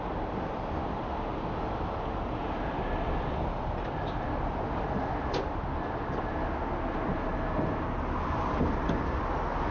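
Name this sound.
truck engine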